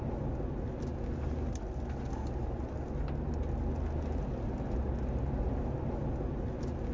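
Strong tornado winds buffeting the microphone: a steady, heavy low roar, with a few sharp ticks scattered through it.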